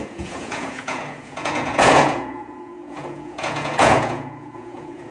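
Two loud thuds on a stainless steel door frame, about two seconds apart, each with a short metallic ring, amid scuffing and creaking of the panel. The men are stamping their weight onto the frame to bend a warped stainless door straight.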